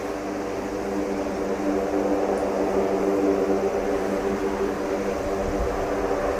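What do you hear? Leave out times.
US Air Force C-130J Super Hercules taxiing on its four Rolls-Royce AE2100 turboprops with six-blade propellers.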